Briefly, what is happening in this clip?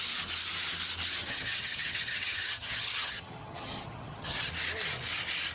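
Repeated gritty scraping strokes as rapid-set mortar is rubbed by hand into the holes of rough concrete steps.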